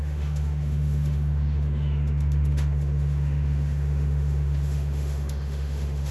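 A steady low hum, with faint scattered clicks and a brief high chirp about two seconds in.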